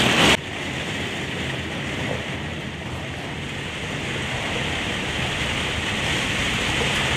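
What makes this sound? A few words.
rain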